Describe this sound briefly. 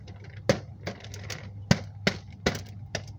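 A clear plastic bag of wet hemp and corn particle bait rustling and crinkling as it is worked by hand, in two long stretches.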